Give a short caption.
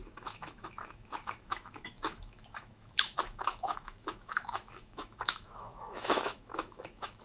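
A person chewing food close to the microphone.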